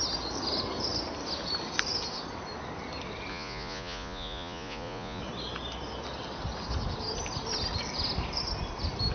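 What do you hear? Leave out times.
Small songbirds chirping and trilling on and off over a steady low background hum of outdoor noise, with a few faint sharp clicks.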